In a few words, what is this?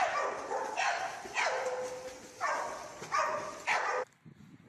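dog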